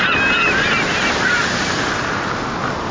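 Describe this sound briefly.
Many birds calling at once, dense overlapping calls that come in bouts.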